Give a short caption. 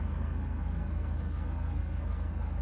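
Narrowboat's inboard diesel engine running steadily while the boat cruises along the canal: an even, low drone.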